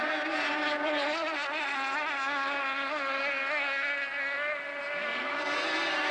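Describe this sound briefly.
Racing powerboat engines running flat out, a high buzzing whine whose pitch wavers up and down.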